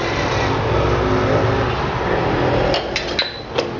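A steady rushing hum, then from about three seconds in a few sharp clicks and scrapes of a steel ladle against the aluminium pot as stirring of the curry begins.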